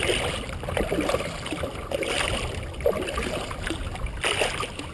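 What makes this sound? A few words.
kayak paddle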